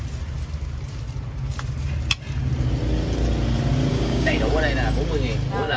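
A motorbike engine running close by, growing louder about halfway through. A sharp click comes just before it swells, and voices talk over it near the end.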